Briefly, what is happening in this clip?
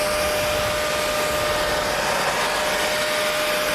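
Parlux 3500 hair dryer running steadily: a continuous rush of air with a steady whining tone under it.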